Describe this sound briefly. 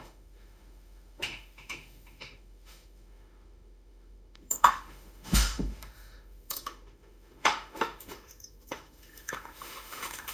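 Porcelain dishes, cutlery and a metal pot clinking and knocking on a table in a string of separate clatters.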